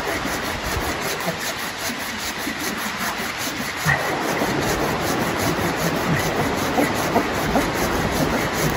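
A blade rasping into a piece of firewood in repeated, regular strokes.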